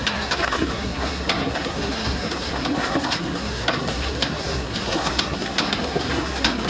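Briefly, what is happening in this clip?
Liquid sloshing and splashing, with irregular light clinks, while seasoning dissolves into a soy sauce and mirin mixture. A steady low hum runs underneath.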